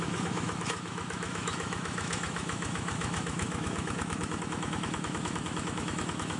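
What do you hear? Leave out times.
Yanmar single-cylinder diesel engine of a G1000 two-wheel hand tractor running steadily under load with a fast, even chugging, as the tractor pulls a moldboard plow through soft wet paddy soil.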